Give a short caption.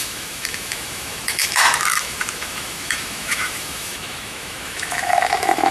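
Aluminium beer can opened by its pull-tab: a sharp crack with a short hiss, after a few light knocks and clicks of handling.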